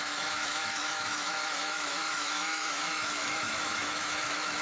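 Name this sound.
electric mixer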